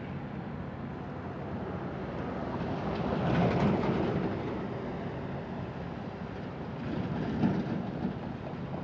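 Railway passenger cars rolling on jointed track, their steel wheels clicking over the rail joints. The sound swells to its loudest about three and a half seconds in and eases off, with a few sharper clacks near the end.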